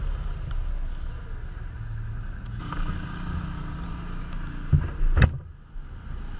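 Low rumble of ATV and side-by-side engines running at low revs, with two sharp knocks about four and a half seconds in.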